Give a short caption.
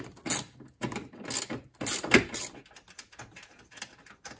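Crimping pliers working wire connectors, clicking and rasping in several short bursts while two wires are pressed into one terminal.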